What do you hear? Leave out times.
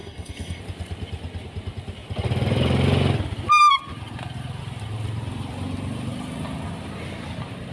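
Motorcycle running and being ridden, its engine rising and falling, on a test of the freshly bled front disc brake.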